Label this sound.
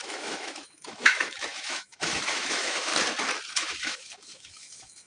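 plastic bag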